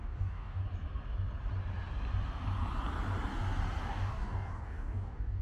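A car passing on the road, its tyre and engine noise swelling to a peak about two and a half to three and a half seconds in and then fading, over a steady low rumble.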